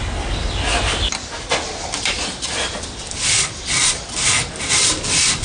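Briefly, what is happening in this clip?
A pocket-knife handle scale rubbed back and forth by hand on sandpaper: after a quiet start.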